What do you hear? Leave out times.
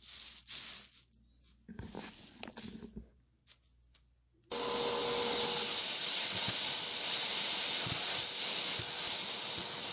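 Dry kidney beans poured and spread by hand on a shag rug, rattling and pattering in short bursts.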